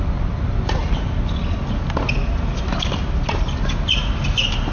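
Tennis balls being struck by rackets and bouncing on a hard court during a doubles rally that opens with a serve: sharp pops about once a second.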